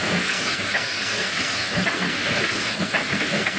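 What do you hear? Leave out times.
W-class 4-8-2 steam locomotive working slowly uphill with a train, steam hissing loudly around it, with scattered knocks and clanks through the hiss.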